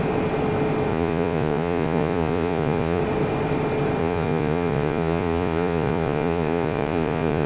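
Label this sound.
machine hum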